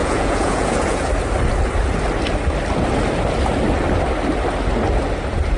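Sea waves washing and splashing against black volcanic rocks along the shore: a steady surf wash, with a low wind rumble on the microphone underneath.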